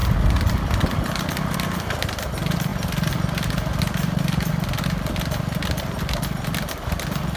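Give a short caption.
Hooves of a pair of trotting bullocks clattering rapidly on asphalt as they pull a light two-wheeled cart, over a steady low rumble from the vehicle carrying the camera.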